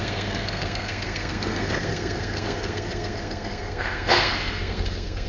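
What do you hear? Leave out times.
Hyundai Tiburon's 2.7-litre V6 idling steadily.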